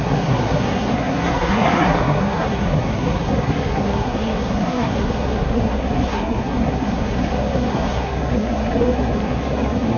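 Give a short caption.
Car driving slowly along a road: a steady engine hum and road noise throughout.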